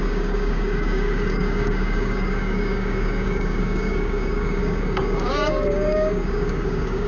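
A steady low ambient drone with faint held tones. About five and a half seconds in comes a brief rising pitched sound that settles into a held tone, and near the end a sharp knock.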